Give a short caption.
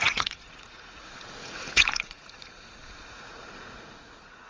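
Small shore waves washing in over a camera at the waterline.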